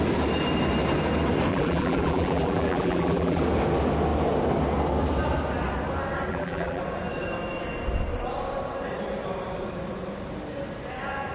BG SaSc Distant Metro Station U8 Arrive Depart 3 Versions Underground U-Bahn Berlin Walla Far
Distant Metro Station U8 Arrive Depart 3 Versions Underground U-Bahn Berlin Walla Far